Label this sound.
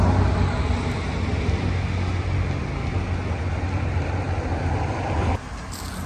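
engine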